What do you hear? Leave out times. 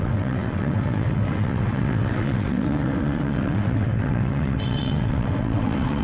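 Steady road and engine noise heard from inside a moving car's cabin.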